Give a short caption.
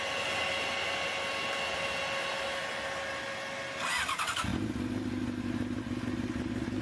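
A 2004 Yamaha R6's 600 cc inline-four being started.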